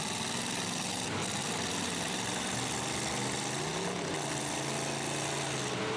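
Loud engines of full-size demolition-derby vans running hard under load as the vans push against each other. One engine revs up about three and a half seconds in.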